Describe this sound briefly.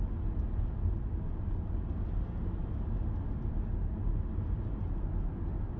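Car driving through city traffic, heard from inside the cabin: a steady low rumble of engine and tyre noise.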